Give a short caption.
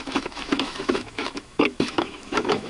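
Corrugated plastic sock pipe being handled and straightened: irregular plastic clicks and crinkling of the ribbed pipe and its fabric filter sock.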